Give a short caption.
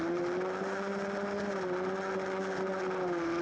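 Small four-stroke single-cylinder dirt bike engine running under riding load, heard from the rider's seat. Its revs hold fairly steady.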